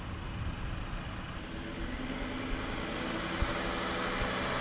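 4x4's engine running under load as it tows a stuck van out of the mud on a strap; the engine note strengthens and rises slightly about two seconds in as the pull is taken up.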